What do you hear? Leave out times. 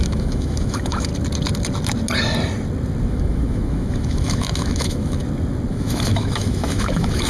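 Water lapping and trickling around a kayak.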